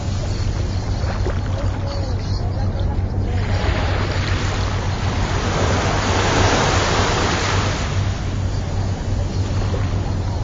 Cra., Santa Marta, Magdalena, Colombia - Oleaje en Santa Marta
Sonido en playa de Santa Marta, Colombia. Grabación con EDIROL By Roland para proyecto de web cultural Agenda Samaria